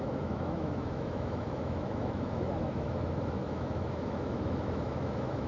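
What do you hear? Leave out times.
Fishing boats' engines running steadily, mixed with the wash of breaking surf.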